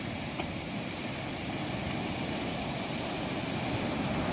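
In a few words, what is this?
ocean waves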